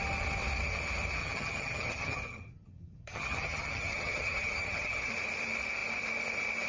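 Electric countertop blender running steadily, grinding a thick paste of red chilies, shallots, garlic and tomato, with a high steady whine over its motor hum. It cuts out briefly about two and a half seconds in, then runs again.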